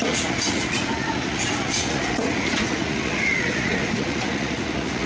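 A heavy fish-cutting knife chopping through a fish on a wooden block: three sharp knocks about two seconds apart, the last one fainter, over a steady low background hum.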